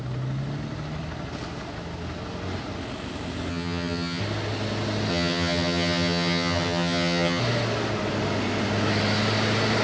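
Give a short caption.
Mitsubishi Fuso trucks' diesel engines working through deep mud.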